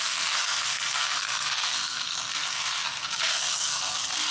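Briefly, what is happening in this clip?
Poha (flattened rice) frying in ghee in a stainless steel kadai while being stirred with a silicone spatula: a steady sizzle mixed with scrapes and clicks.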